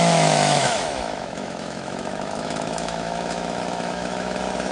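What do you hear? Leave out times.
Chainsaw engine running hard and revving up and down over and over as it cuts.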